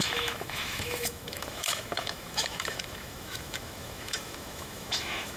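Handling clicks and knocks from a camera tripod being set up and a camera with a telephoto lens being mounted on its head, a series of sharp separate clicks with the loudest about half a second and one and a half seconds in.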